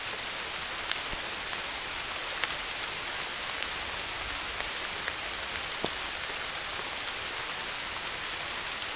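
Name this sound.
rain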